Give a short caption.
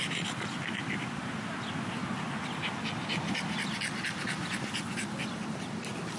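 French bulldog panting as it rolls on its back in the grass.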